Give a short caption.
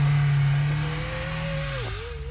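A car engine revving up and down again and again as the car slides and spins its wheels through snow.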